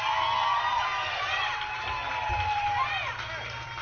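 Bar audience cheering and calling out, many voices shouting at once with long held whoops, over a steady low hum.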